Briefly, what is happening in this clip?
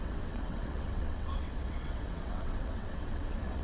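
Steady low hum of a five-car LNER Azuma train standing at the platform, under the general noise of a busy station.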